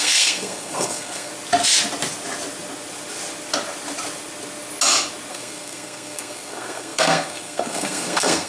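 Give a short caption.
Wooden kitchen-cabinet drawers being pulled open and pushed shut on their Blum slides, giving a series of separate knocks and clicks.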